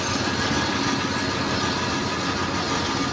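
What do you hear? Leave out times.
Motor-driven sugarcane juice press running steadily.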